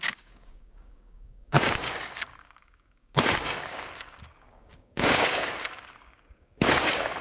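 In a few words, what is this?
rifle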